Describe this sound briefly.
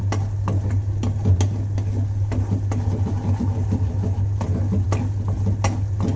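Wooden spatula stirring thick gravy in a metal pan, with irregular scrapes and taps against the pan, over a steady low hum.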